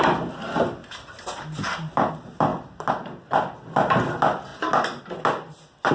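A hatchet being knocked down through a stick of kindling on a chopping block, about a dozen sharp knocks roughly two a second, each with a short ring. It is splitting the wood slowly for a gradual crack.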